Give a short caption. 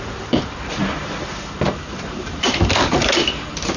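Scattered clicks and knocks of footsteps and a door being handled in a small room.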